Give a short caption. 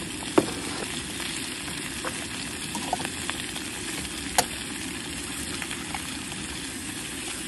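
Sausages frying in a hot cast iron skillet on a gas camping stove. Faint crackles and scattered pops come first.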